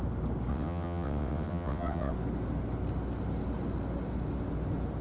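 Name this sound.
cat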